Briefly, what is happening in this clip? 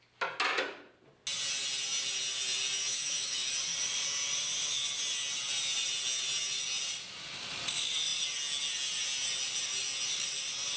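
Cordless angle grinder cutting a piece of 1/8-inch steel flat bar clamped in a vise.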